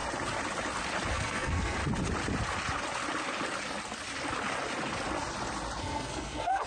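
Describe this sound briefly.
Pool water running and splashing steadily.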